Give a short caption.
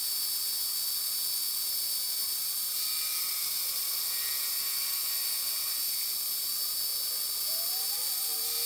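Mini-mill spindle running with a steady high whine while an involute gear cutter cuts teeth into a brass rod on a dividing head.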